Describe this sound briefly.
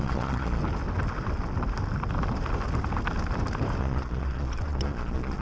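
Mountain bike rolling fast down a dirt trail: a steady rush of knobby tyres crackling over dry leaves and rocks, with the bike rattling and wind buffeting the microphone.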